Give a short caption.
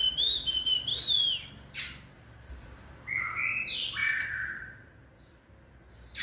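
White-rumped shama singing.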